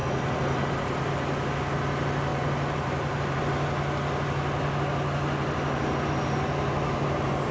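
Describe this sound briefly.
Loaded truck's diesel engine running steadily at road speed, heard from inside the cab as an even low hum with tyre and road noise.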